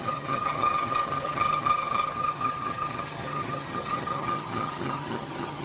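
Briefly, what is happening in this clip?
INGCO SS852 85 W electric scroll saw running with its blade cutting a wooden board fed by hand.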